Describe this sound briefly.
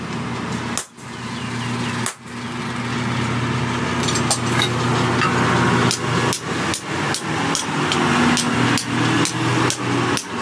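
Hand hammer striking steel on a steel post anvil.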